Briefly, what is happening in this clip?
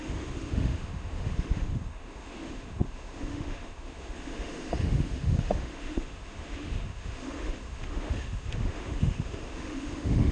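Wind buffeting a chest-mounted camera's microphone as a Merida One-Twenty mountain bike rolls fast over an asphalt pumptrack: a heavy, gusty rumble mixed with tyre noise on the asphalt, surging and easing with the rollers and berms. A few sharp clicks from the bike come through.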